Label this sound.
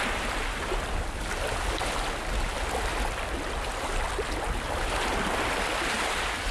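surf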